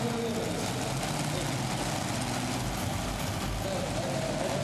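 Multi-engine modified pulling tractor idling steadily, its open-stacked engines running at low revs at the start line.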